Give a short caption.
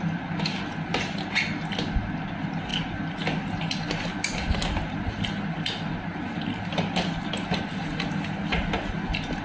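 Eating with the hands: fingers mixing and scooping rice on plates, with many small irregular clicks and taps against the plates and soft chewing, over a steady low hum.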